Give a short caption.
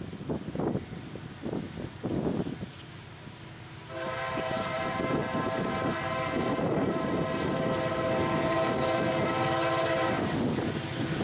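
Approaching EMD SD40-2 freight locomotive's multi-chime air horn blowing long blasts for a grade crossing, over the rumble of the train.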